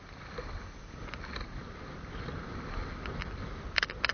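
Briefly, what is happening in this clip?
Small outrigger boat on choppy open sea: a steady low rumble with irregular splashes and crackles of water and wind against the hull and microphone.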